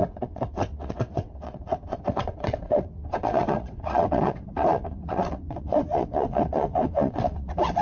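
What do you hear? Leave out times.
Hands rubbing and squeezing filled latex balloons.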